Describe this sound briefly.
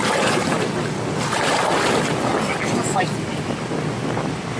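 Wind buffeting a phone's microphone outdoors at the water's edge, a rough rushing noise that swells and eases, with faint voices underneath.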